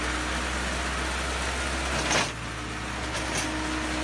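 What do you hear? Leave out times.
Case 580D backhoe's diesel engine running steadily just after starting.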